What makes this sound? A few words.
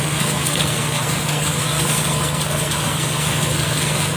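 engine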